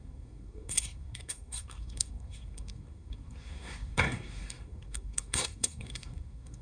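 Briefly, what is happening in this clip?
Small parts and tools being handled on a workbench, giving scattered sharp clicks and taps.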